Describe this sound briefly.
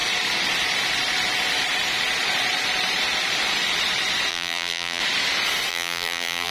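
Band sawmill cutting a teak log lengthwise, its blade running steadily through the wood with a continuous high hiss and a thin steady whine.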